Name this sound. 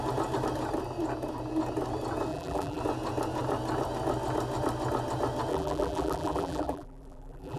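sewing machine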